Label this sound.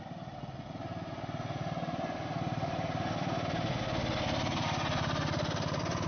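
motorcycle engine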